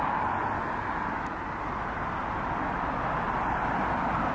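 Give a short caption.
Boeing 777-300 jet engines running at idle.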